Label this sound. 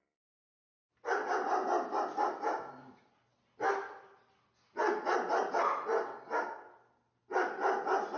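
dog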